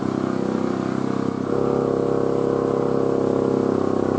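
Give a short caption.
An engine running steadily.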